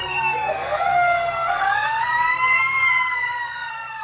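Fire truck siren wailing: its pitch climbs over about two seconds to a peak, then slowly falls as the sound fades out.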